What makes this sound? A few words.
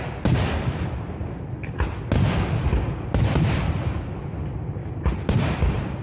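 fireworks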